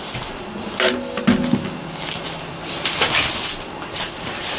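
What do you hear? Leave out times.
Scattered light clicks and knocks of household objects being handled in a small room.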